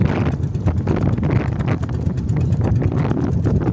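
Motorized bangka running steadily under way at sea: a continuous low engine drone mixed with wind on the microphone and water rushing past the hull.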